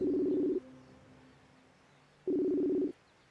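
Outgoing video-call ringing tone from a laptop on a Facebook call, waiting for the other end to pick up. A buzzy, steady tone rings twice, the first ring ending about a second in and a shorter second ring past the halfway mark.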